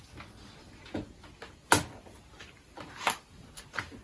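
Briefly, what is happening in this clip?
Scattered faint clicks and knocks of hand work on a router table, as the cutter height of the router mounted beneath it is adjusted; the router is not running.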